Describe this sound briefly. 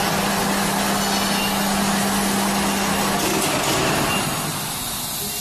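A CNC engraving and milling machine running: a steady mechanical hum with one constant low tone under a rushing noise.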